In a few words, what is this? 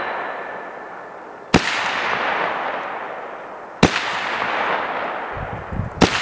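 gunshot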